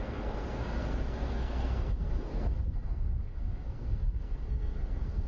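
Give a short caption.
EMD diesel road-switcher locomotive's engine running steadily.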